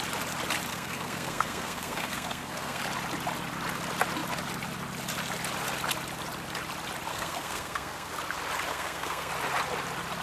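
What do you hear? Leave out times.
Bow wave of a passing tanker rushing and splashing against the hull, over a steady low hum from the ship. A few brief sharp ticks stand out.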